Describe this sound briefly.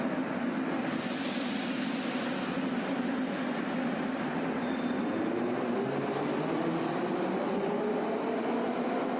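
Class 81 metro train built by Metrowagonmash pulling out of an underground station.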